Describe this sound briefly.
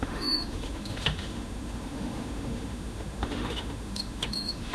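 A plastic alignment tool turning a 100-ohm trimmer potentiometer in a transceiver's SWR bridge: faint small clicks and scrapes with short high squeaks, over a steady low hum.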